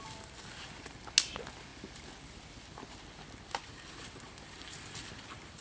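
Mostly quiet, with faint ticks and two sharp snaps about a second and a half and nearly four seconds in, from small twigs and kindling being broken and fed to small smoky campfires.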